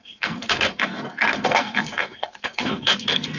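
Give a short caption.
Close-miked biting and chewing of a hard white crunchy food: dense runs of crackling crunches, broken by a few short pauses.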